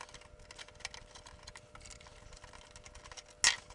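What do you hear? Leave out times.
Screws being taken out of a circuit board and the board worked loose from a sheet-metal chassis.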